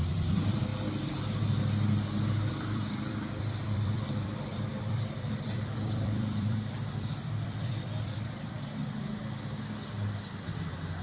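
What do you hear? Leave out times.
A motor vehicle's engine running with a low steady hum.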